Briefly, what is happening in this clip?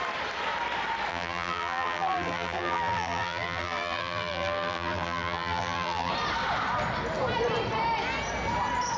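Basketball game on a hardwood gym floor: the ball bouncing as players dribble, sneakers squeaking, and spectators talking.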